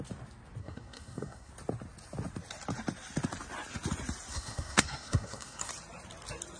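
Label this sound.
horse hooves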